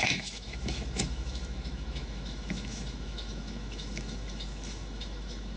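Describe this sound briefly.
Small metal clicks of needle-nose pliers against the brass clock movement while prising off a tiny C-clip, a few faint ticks scattered over a low steady hum.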